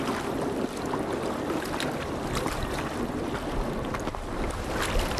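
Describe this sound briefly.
Riverside ambience: a steady wash of water with gusts of wind on the microphone, and a faint engine hum from passing vessels.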